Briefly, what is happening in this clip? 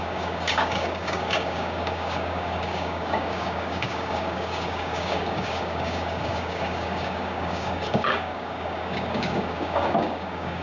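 Water running and splashing in a kitchen sink over a steady low hum.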